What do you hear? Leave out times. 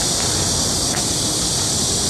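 Steady, unbroken high-pitched chorus of insects, with a low steady hum underneath.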